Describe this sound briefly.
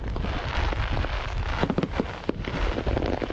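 Aerial fireworks display: a rapid, continuous string of shell bursts and bangs over a steady low rumble.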